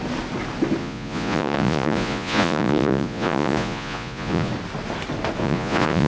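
A few short scraping, rustling noises, the loudest about two and a half seconds in.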